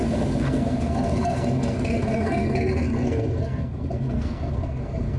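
A car engine running steadily.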